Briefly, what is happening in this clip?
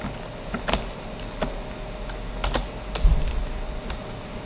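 Irregular clicks of a computer keyboard and mouse being worked, over a faint steady hum.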